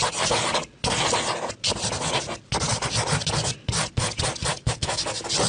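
Felt-tip marker drawing on paper: a run of quick scratchy strokes broken by short pauses, cutting off sharply near the end.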